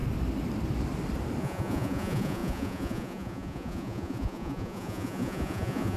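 Lake Superior waves washing onto a stony beach, an even rushing noise that swells briefly about one and a half seconds in, with wind buffeting the microphone as a low rumble.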